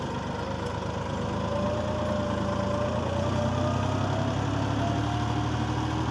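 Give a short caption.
Massey Ferguson 260 Turbo tractor's four-cylinder diesel engine running steadily while driving.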